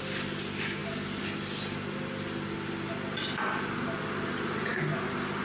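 A kitchen knife set down with a single sharp knock on a cutting board about three seconds in, with a softer knock a little later, over a steady background hiss and faint hum.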